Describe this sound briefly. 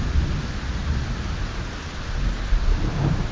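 Thunderstorm with steady rain.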